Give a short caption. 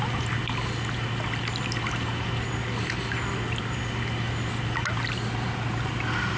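Lake water trickling and lapping around hands and a carp being held and released in the shallows, with a few small sharp splashes.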